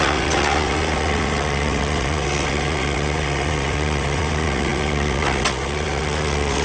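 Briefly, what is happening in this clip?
Kubota B2601 compact tractor's three-cylinder diesel running steadily under load while its front loader and stump bucket dig and dump soil. Scattered sharp knocks and clanks come from the loader and bucket working.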